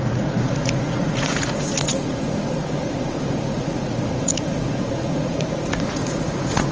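Near-quiet room tone with a few faint handling clicks and rustles. The sharpest click comes about four seconds in, and another comes near the end.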